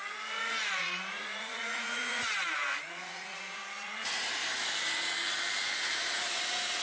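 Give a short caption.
Handheld electric planer shaving a wooden table rail: its motor pitch dips each time the blades bite and rises again between passes, several times.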